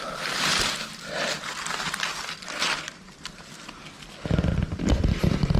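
Dry leaf litter and twigs rustling and crackling underfoot as a person moves on the forest floor. From about four and a half seconds in, a low rumble with several sharp knocks takes over.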